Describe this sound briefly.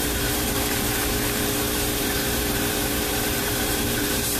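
Steady low hum with hiss: room tone from an appliance or fan running.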